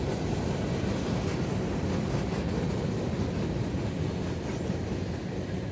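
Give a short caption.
Freight train cars rolling steadily past.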